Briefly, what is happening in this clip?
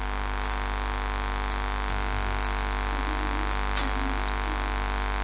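Steady electrical mains hum with a buzz of overtones, unchanging throughout.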